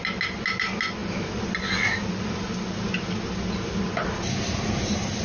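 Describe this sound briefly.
Kitchen cooking sounds over a steady low hum.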